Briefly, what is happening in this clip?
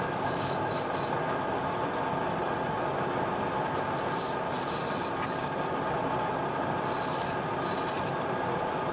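Electric wood lathe running with a steady hum and whine while a hand-held tool rubs and scrapes against the spinning wooden workpiece, the scraping coming and going in spells.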